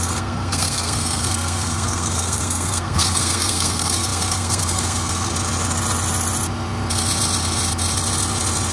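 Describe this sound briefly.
Stick welding arc crackling steadily along a steel seam, over the steady hum of an engine-driven welding machine.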